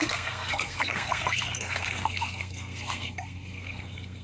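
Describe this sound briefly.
A puppy wading in a shallow plastic kiddie pool.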